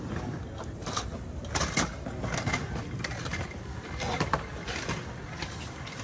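Skateboard rolling on concrete out of sight, a steady low rumble broken by scattered sharp clicks and clacks from the wheels and board.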